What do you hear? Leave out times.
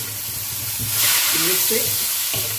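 Metal spatula stirring and scraping chicken and vegetables in a kadai while they sizzle in hot oil.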